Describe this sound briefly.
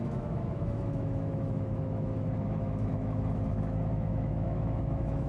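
Volvo B9TL double-decker bus under way, heard on board: its diesel engine running with the whine of its loud cooling fan on top.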